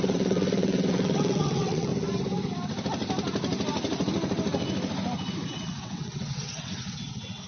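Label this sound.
motorcycle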